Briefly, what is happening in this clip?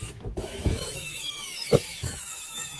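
Small pen-style cordless electric screwdriver running and driving a screw, a whirring motor whine that wavers in pitch, with a few clicks.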